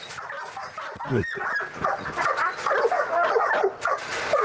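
Caged pitbull-cross dogs barking and yelping in a dense, overlapping tangle of short calls, with sharp knocks and rattles against the metal cage.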